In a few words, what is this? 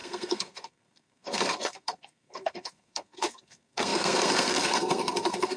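sewing machine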